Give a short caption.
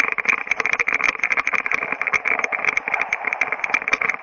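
A mountain bike rattles and clatters continuously as it is ridden fast over a rough dirt trail. The sound is a dense run of knocks and jolts heard up close from the moving bike, easing briefly a few times.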